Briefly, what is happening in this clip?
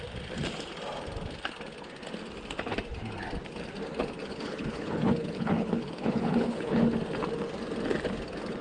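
Mountain bike riding over a dirt forest trail: the tyres run on the dirt and the bike rattles with frequent clicks and knocks over the rough ground.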